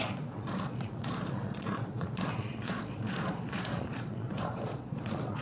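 Pins scratching and picking at thin, hard dalgona sugar candy: a run of small, irregular clicks and scrapes, several a second.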